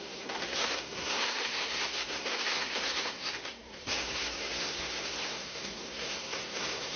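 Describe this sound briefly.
Hoover Breeze Evo upright vacuum cleaner running steadily.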